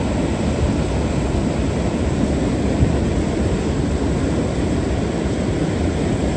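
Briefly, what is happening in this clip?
Steady rushing of river water pouring over a weir, a constant loud roar of noise.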